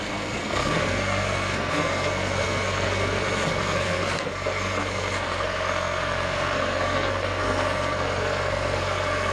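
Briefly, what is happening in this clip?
1986 John Deere 410C backhoe loader's diesel engine running steadily while the backhoe boom and bucket are worked hydraulically.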